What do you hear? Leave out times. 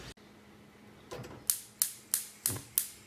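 Birds chirping over steady outdoor background noise.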